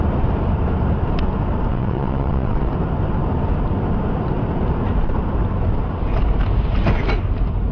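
Loud, steady road and wind noise of a moving vehicle, with a sharp crack about a second in and a few knocks around six and a half seconds in.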